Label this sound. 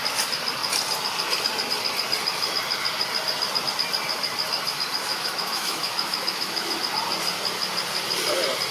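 insect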